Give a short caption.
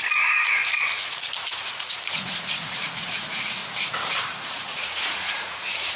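A bare hand rubbing and smoothing wet mud plaster over a mud dog-house roof.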